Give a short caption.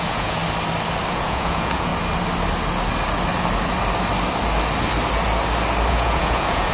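Heavy rain pouring down on a city street, with a vehicle driving past on the wet road.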